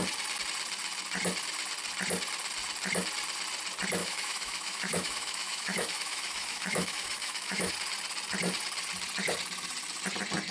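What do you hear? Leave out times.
Retrol HM-01 7cc four-stroke horizontal hit-and-miss model engine running.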